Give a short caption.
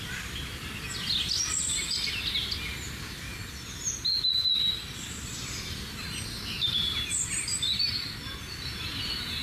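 Songbirds singing and chirping quietly over a faint steady hiss of background noise.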